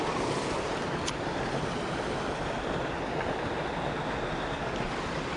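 Fast river rapids rushing steadily, with wind buffeting the microphone. A single sharp click about a second in.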